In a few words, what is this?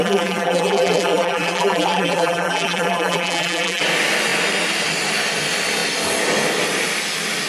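motor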